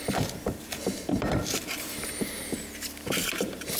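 Irregular light clicks and knocks of a metal blade cartridge and its bolt being worked into the plastic housing of a Cobra cordless scarifier by gloved hands, louder knocks coming about one and a half seconds in and again near the end.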